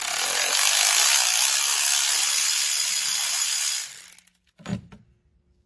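Compressed-air tool running with a steady hiss for about four seconds, then cutting off, followed by two light knocks.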